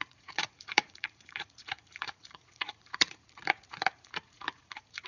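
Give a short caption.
Pitbull crunching and gnawing on a beef bone.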